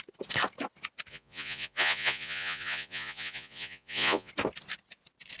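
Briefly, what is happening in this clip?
Paper sewing pattern being folded and smoothed by hand on a cutting mat: a few faint, short rustles and scrapes of paper.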